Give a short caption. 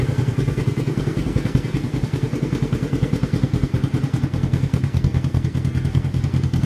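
1982 Yamaha XS400 Maxim's air-cooled parallel-twin engine starts up and settles into a steady idle.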